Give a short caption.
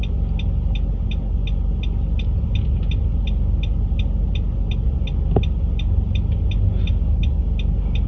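Low, steady rumble of street traffic.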